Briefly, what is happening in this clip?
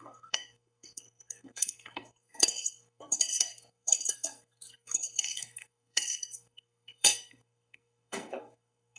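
Metal spoon and fork scraping and clinking against a plate in short, irregular bursts while someone eats.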